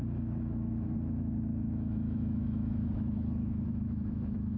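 Motorcycle engine running at a steady cruise, an even hum that neither rises nor falls, over a steady rush of wind and road noise.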